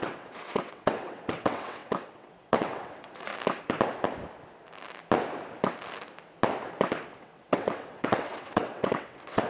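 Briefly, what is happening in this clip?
Aerial fireworks bursting.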